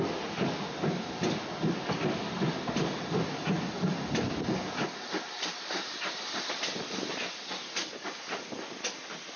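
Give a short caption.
GWR 41XX Large Prairie tank steam locomotive working a short train.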